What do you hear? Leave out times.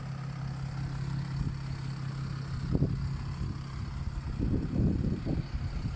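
Chrysler 300C engine idling with a steady, even low hum. Several brief thumps and rustles on the microphone come and go over it.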